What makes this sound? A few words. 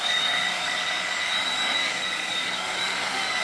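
motor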